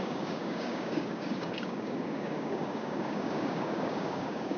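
Sea surf churning against rocks: a steady rush of breaking whitewater.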